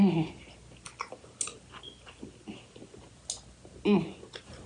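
A person chewing crab meat close to the microphone, with soft wet mouth clicks and lip smacks. There is a short hum of the voice at the start and another about four seconds in.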